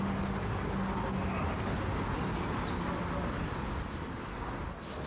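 Steady, loud traffic and street noise, with a low hum that fades out about one and a half seconds in.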